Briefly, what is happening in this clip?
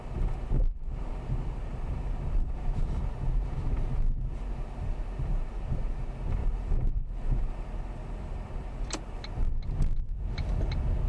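Car cabin noise while driving: a steady low rumble of engine and tyres.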